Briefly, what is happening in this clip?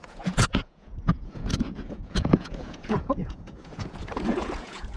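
Water sloshing around a kayak paddle in shallow river water.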